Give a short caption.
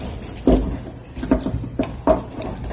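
Scattered small clicks and taps of nuts and washers being hand-tightened onto bolts in a PVC pipe frame.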